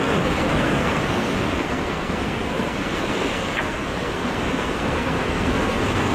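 Sea surf washing steadily, with wind buffeting the microphone; a single short click about three and a half seconds in.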